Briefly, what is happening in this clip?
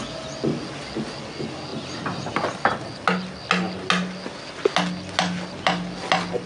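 A hand hammer striking the steel casting flask of a brake-drum sand mould.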